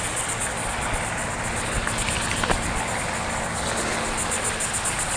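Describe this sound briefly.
Insects chirping in a fast, even, high-pitched pulse that never lets up, with a couple of faint clicks.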